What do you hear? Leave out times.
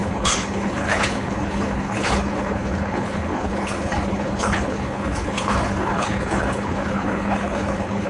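Chopsticks clicking and tapping against a stainless steel pot as pieces of snakehead fish are mixed with seasoning to marinate, in scattered light taps with a few sharper knocks. A steady low hum runs underneath.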